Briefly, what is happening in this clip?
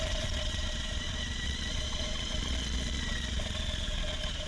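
Motorcycle engine running under way, heard from on the bike, its pitch rising and falling as the rider accelerates and eases off through the bends, over a steady low wind rumble.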